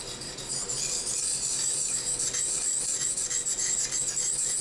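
Steel knife blade drawn in quick repeated strokes across a small hand-held oiled sharpening stone, a steady high scraping hiss. These are the final light passes that bring up the edge after the coarse stone.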